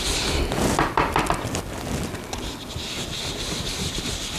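Blender brush working ink onto cardstock: a faint soft brushing, with a quick cluster of three or four light taps about a second in.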